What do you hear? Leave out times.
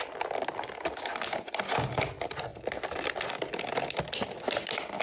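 Clear plastic blister packaging crinkling and crackling as hands pull at it and work the toy pizza set's pieces free: a dense run of crisp clicks and rustles.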